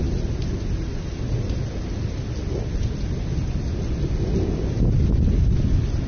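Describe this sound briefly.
Heavy rain falling steadily.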